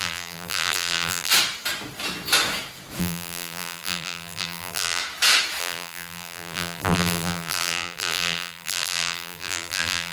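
Rustling and handling noises of a man sitting down on a treatment couch and pulling off his shoes and socks, a series of irregular short scuffs and knocks, with a heavier thump about seven seconds in.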